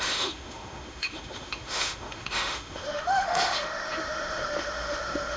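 A rooster crows once in the background, a single long drawn-out call starting about two and a half seconds in. Before it there are a few short breathy sounds of someone eating.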